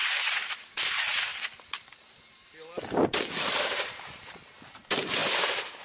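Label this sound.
gunshot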